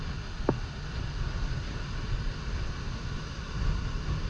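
Wind buffeting the microphone over the steady rushing of Horseshoe Falls and the Niagara River rapids.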